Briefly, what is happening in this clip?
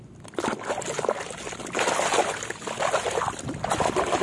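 Muddy water splashing and sloshing in a tub as a pair of plastic toy binoculars is scrubbed and swished through it by hand.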